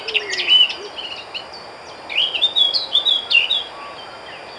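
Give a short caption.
Outdoor birdsong: several birds singing in quick chirping phrases.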